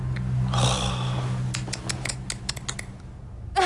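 A quick, irregular run of about ten sharp clicks or snips over a second or so. Near the end a woman's voice comes in, gasping and whimpering in distress.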